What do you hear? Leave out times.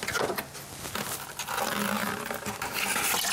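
A few faint clicks and knocks of hands and tools under the car.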